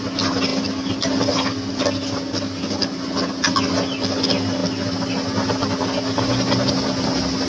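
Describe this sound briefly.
Scattered sharp clicks and light knocks from a metal ladle against an aluminium pot of simmering soup as greens go in and it is stirred.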